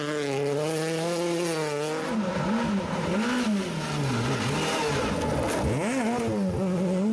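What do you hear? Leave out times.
Rally car engines at full attack on a gravel stage, revving up and dropping back again and again through gear changes and lifts off the throttle. The hiss of sprayed gravel runs underneath.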